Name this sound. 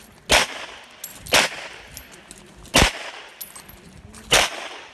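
pistol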